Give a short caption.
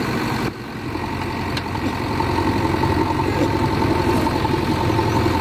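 Diesel engine of a JCB 3DX backhoe loader running steadily as the machine works its backhoe arm and front bucket to push itself free of the mud.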